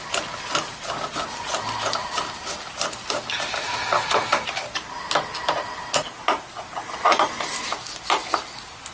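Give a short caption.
Rapid ticking, clicking and metal scraping of hand tools and brass fittings being worked into an oil burner's Suntec A2VA-7116 fuel pump while a new oil line is connected.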